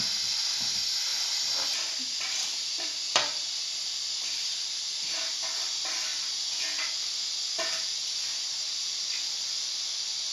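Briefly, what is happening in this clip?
Steady hiss of a pot of chopped greens cooking over a gas burner. A metal spatula and ladle scrape in the pot and clink sharply against its rim several times.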